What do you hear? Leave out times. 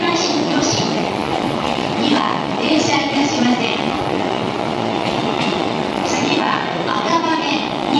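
JR East E233-series electric commuter train running at a station platform, pulling out and another approaching, with station voices over the rail noise.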